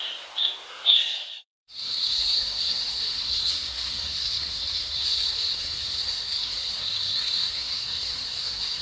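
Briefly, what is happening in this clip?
Wild nature ambience.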